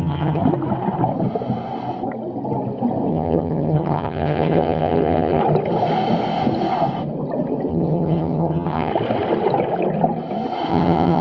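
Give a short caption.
Scuba regulator breathing heard underwater.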